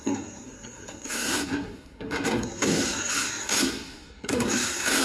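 Ryobi cordless drill driving screws to fasten a door handle: three runs of the motor's whine, two of about a second and a last short one, each ending in a short loud rattle.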